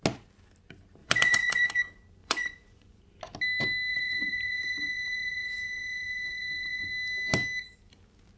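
Kaiweets KM602 multimeter's continuity beeper sounding a steady high beep for about four seconds while its test leads are closed through a second meter. Before it come a few clicks and two short beeps as the meters are handled, and a click marks the end.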